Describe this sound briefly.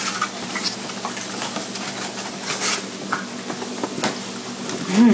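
Dachshund puppies moving about in a cardboard box: faint light scratching and tapping over a steady low hum.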